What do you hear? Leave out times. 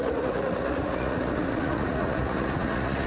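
Go-kart engine running hard through a lap.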